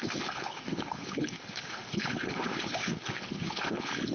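Hands groping through a shallow, muddy puddle, with irregular squelches, sloshes and trickles of water.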